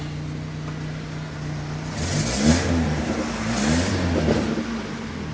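Daewoo Lanos's 1.4 L GM Family 1 four-cylinder engine idling, then revved twice, its pitch rising and falling each time, about two and a half and four seconds in. Two broken studs remain unfixed, which the owner says make it sound like a tractor.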